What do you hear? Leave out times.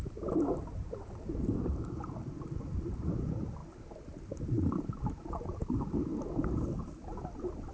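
Muffled underwater sound through a submerged GoPro Hero 5's microphone: irregular rumbling and gurgling of sea water moving around the camera.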